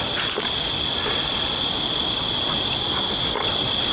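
Insects droning steadily at one high pitch in the background, with a few soft clicks and taps from handling at the bench.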